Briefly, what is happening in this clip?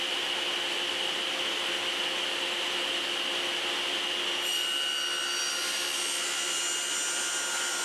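Table saw and shop dust collector running steadily.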